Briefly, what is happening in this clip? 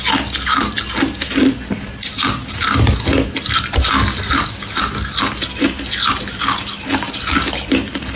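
Ice being chewed close to the microphone.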